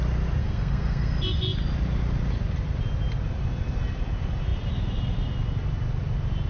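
Slow city traffic heard from a scooter rolling between cars: a steady low rumble that the rider suspects is mostly wind noise on the microphone. A vehicle horn gives a short double toot about one and a half seconds in, and fainter horns sound later.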